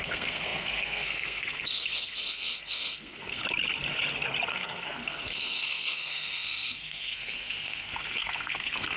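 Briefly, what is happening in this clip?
Underwater sound of scuba divers breathing through their regulators.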